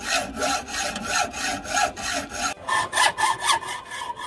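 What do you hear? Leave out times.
Hacksaw cutting through a 12 mm threaded metal bar.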